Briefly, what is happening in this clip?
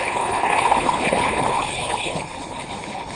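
Scuba diver breathing through a regulator, heard underwater.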